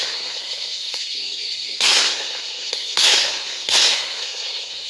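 Fireworks going off: about five sharp bangs at uneven intervals, each trailing off in a brief hiss.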